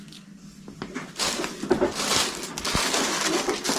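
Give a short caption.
Crinkling and rustling of something being handled.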